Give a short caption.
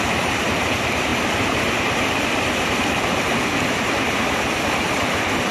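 Steady rush of running water from muddy floodwater flowing through the paddy plots.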